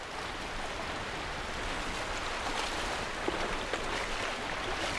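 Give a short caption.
Steady rush of shallow surf washing on the beach, with wind on the microphone and a hooked shark splashing in the shallows.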